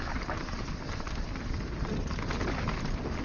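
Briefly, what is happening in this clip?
Enduro motorcycle being ridden: engine running under loud, steady wind buffeting on the microphone.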